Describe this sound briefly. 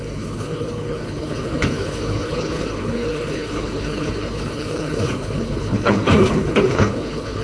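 SANY crawler excavator's diesel engine running steadily under load, with a steady hydraulic pump whine, while the bucket digs out stumps and roots. The bucket knocks and scrapes through soil and roots a few times.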